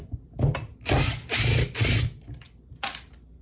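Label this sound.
cordless drill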